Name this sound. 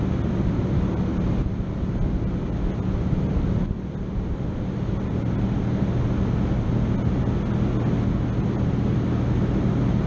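engine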